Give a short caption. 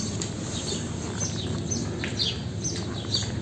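Small birds chirping busily.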